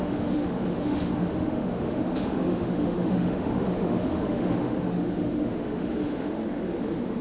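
Ride noise inside a high-speed Kone lift car travelling up at about 3 metres a second: a steady rumble and rush of air, with a few faint clicks. It grows a little quieter near the end as the car slows.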